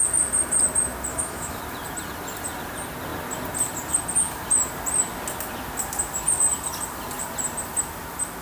Sound effects > Natural elements and explosions
Birds, Cars, Road Atmos
Recording from a window with birds calling and cars passing by in the distance.